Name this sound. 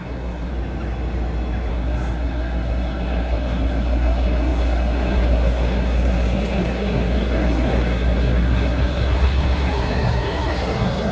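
diesel locomotive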